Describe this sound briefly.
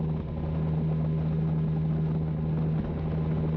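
Outboard motor of a flats skiff running at a steady cruising speed, a constant hum with a rush of wind and water over it.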